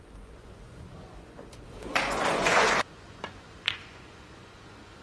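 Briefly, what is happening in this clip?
Snooker balls clicking: a few crisp, sharp clicks of cue tip on cue ball and ball striking ball, spaced out.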